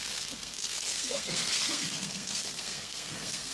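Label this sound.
applause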